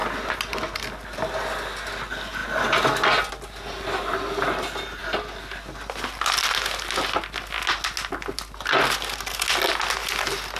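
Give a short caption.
Old yellowed plastic film covering being peeled off a wooden desktop and bunched in the hands: irregular crinkling and crackling, with a few sharper snaps.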